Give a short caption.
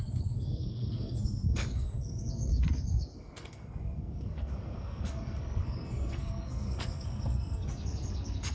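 Outdoor ambience: a steady low rumble with birds chirping on and off, and a few sharp clicks and knocks.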